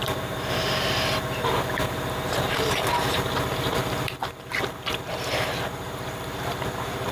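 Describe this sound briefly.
Close-up mukbang eating sounds of a man eating pig trotters and rice by hand: wet lip smacks, chewing and sucking, heard as many short sharp clicks.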